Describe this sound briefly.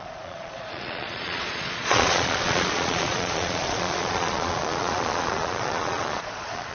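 Heavy ocean surf breaking and rushing, with wind on the microphone.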